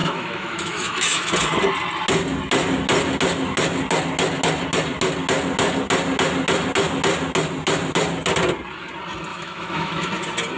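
Chipping hammer striking a freshly welded seam on a car's sheet-metal floor pan, knocking off welding slag: a long run of quick, evenly spaced blows, about four a second, with the panel ringing under them, stopping a few seconds before the end.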